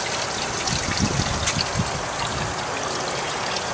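Water trickling steadily through the PVC pipe runs of a pump-fed hydroponic flood/drain system as it flows from pipe to pipe back down to the bucket.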